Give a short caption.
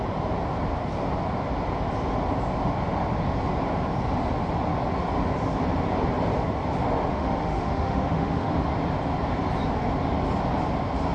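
SMRT C151B metro train running at speed, heard from inside the car.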